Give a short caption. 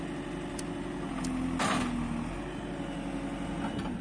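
Diesel engine of a 2012 JCB 4CX backhoe loader running, its speed rising and falling as the machine is manoeuvred.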